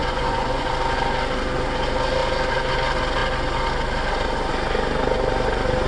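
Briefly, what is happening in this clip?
US Coast Guard MH-65 Dolphin helicopter hovering low over the water, its rotor and turbine running with a steady drone and a constant high whine.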